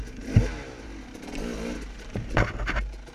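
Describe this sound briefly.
Dirt bike engine run at low speed on the trail, with the throttle opened in short rising bursts a few times, and a few sharp knocks from the bike striking rocks.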